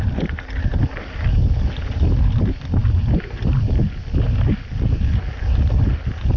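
Mountain bike rolling over a stony dirt trail: wind buffets the microphone with a steady rumble, and frequent knocks and rattles come as the tyres hit stones.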